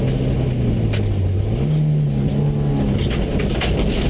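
Subaru rally car's flat-four engine heard inside the cabin while the car slows on a gravel road. Its pitch sinks, then jumps back up about two seconds in, over steady tyre and gravel noise with a couple of sharp clicks.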